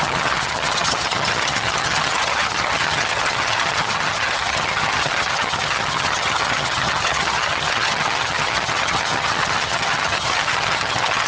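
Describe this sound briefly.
Wind and road noise from riding a motorcycle at highway speed.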